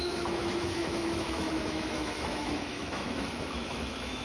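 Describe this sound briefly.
JR West 201 series electric commuter train pulling away from the platform.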